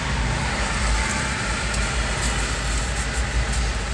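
Train of empty autorack freight cars rolling past at a distance: a steady rumble and rattle of wheels on rail, swelling about a second in.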